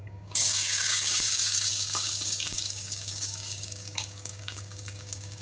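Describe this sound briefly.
Chopped dry fruits (cashews, almonds, pistachios, charoli) sizzling in hot ghee in a small frying pan, with a steel spoon stirring and scraping through them.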